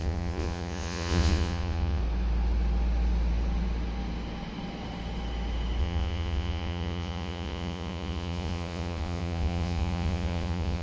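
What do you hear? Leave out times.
Nagoya Municipal Subway Meijo Line 2000 series train heard from inside the car: a steady low rumble of wheels and running gear.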